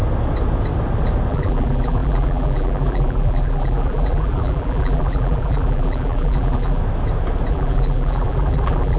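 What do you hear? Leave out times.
Semi-truck's diesel engine and drivetrain rumbling steadily, heard from inside the cab as the truck rolls slowly, with a faint regular ticking over it.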